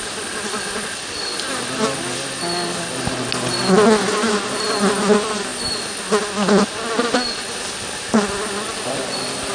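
Flying insects buzzing in bursts, their pitch wavering, over a steady high insect hiss, with a short high chirp repeating about once a second. Two sharp clicks stand out, one a little before the middle and one near the end.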